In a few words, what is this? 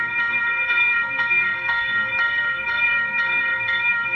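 crossing bell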